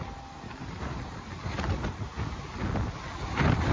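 Express train's passenger coaches rushing past at speed: a steady rumble and rush with wheels clattering over the rail joints, the loudest clatter near the end as the last coach goes by. Wind buffets the microphone.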